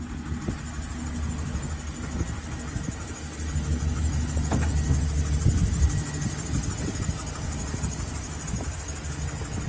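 2013 GMC Sierra 1500 pickup's engine idling steadily, louder for a few seconds around the middle.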